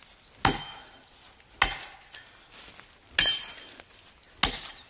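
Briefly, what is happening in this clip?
Axe blade chopping into the trunk of a standing pine tree, cutting the felling notch near its base.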